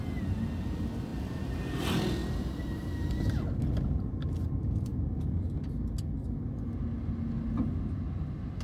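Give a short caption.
Car driving slowly, heard from inside the cabin: a steady low rumble of engine and tyres, broken by a few sharp knocks.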